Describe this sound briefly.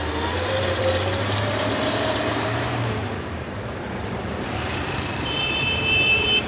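Street traffic.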